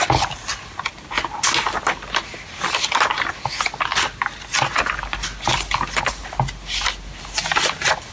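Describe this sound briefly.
Pages of a handmade junk journal made of stained, aged-look paper being turned by hand one after another: a run of irregular dry paper rustles and swishes, with a few louder page flaps.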